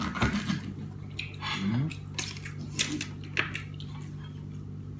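Knife carving a whole roast duck on a ceramic platter: wet cutting sounds with irregular sharp clicks and scrapes of the blade against the plate, and a low steady hum underneath from about one and a half seconds in.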